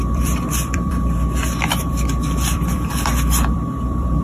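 Linen-finish tarot cards being thumbed through by hand: a run of soft, light card clicks and slides, with one sharper snap about three seconds in, stopping shortly after.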